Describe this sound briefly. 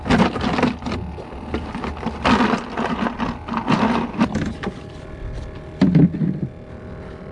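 Plastic buckets and gear being handled in a wire cart: a run of knocks, rattles and scrapes.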